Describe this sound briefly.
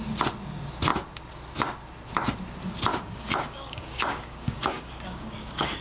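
Chef's knife cutting cucumber into thin strips on a wooden cutting board.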